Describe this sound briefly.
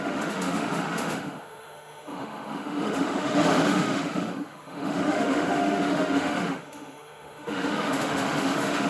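Electric drive motors and gearboxes of a 3D-printed 1/9-scale RC M1A2 Abrams tank whining as its plastic tracks rattle over a wooden floor.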